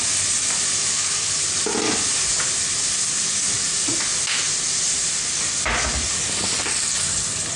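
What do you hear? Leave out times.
Tomatoes and ginger sautéing in oil in a pot, sizzling steadily, with scattered sharp clicks and knocks as a plastic water bottle is handled.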